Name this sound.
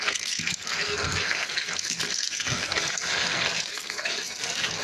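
vacuum cleaner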